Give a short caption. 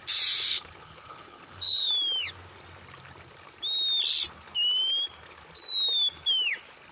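Oriental magpie-robin singing short, varied whistled phrases that slide up and down, in bursts with brief pauses, over a steady background of trickling water.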